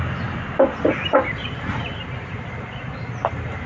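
A hen clucking: three short, loud clucks about a second in, and one more near the end.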